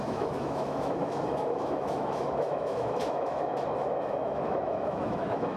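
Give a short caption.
Cabin noise of a KiHa 100 diesel railcar under way: a steady rumble from the engine and wheels, with scattered sharp clicks as the wheels pass over rail joints.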